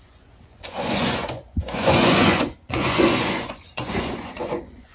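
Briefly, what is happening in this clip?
Rubbing and scraping as the case of a Sherwood AD-230B amplifier is handled and turned around on carpet by hand.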